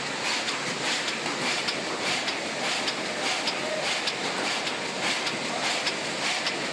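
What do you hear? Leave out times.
Automatic die-cutting machine running at speed, a loud, steady mechanical clatter with a fast, even rhythm of repeated clicks from its working cycle.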